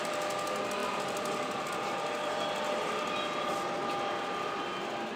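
Gauge 1 model freight train of coal wagons rolling on brass track, its wheels making a fast, even clicking over a steady background hum with a few held tones. The sound drops away abruptly at the very end.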